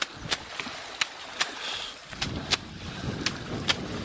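Water sloshing and splashing as people wade through a pond hauling a large seine net. Sharp light splashes come every half second or so, and a denser swishing of water starts about two seconds in.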